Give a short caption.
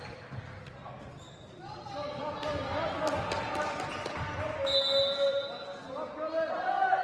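Voices of players and spectators echoing in a large gymnasium during a volleyball match, with the thuds of a volleyball being bounced and struck.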